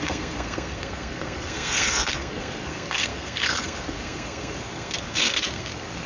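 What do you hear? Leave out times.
A freshly sharpened knife blade slicing through sheets of paper to test its edge, each cut a short, soft papery rasp, about a dozen of them spread unevenly.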